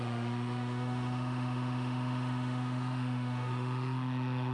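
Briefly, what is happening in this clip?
Diesel engine of a first-generation Dodge Ram pickup running steadily.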